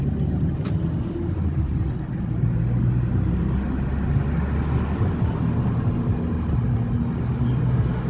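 Car engine and tyre noise heard from inside the cabin while driving, a steady low hum throughout, with a brief tick about half a second in.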